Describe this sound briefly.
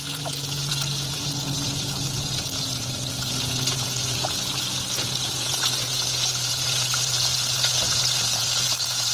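Fish slices frying in hot oil in an aluminium pot over a wood fire.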